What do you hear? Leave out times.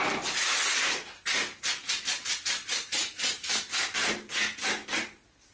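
Metal putty knife scraping along a plastered wall while spreading and smoothing filler.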